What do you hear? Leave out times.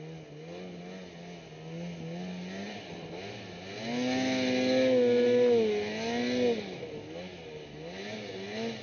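A 2008 Ski-Doo Summit XP snowmobile's two-stroke engine, heard from the rider's seat, revving in about six bursts as it pushes through deep powder snow.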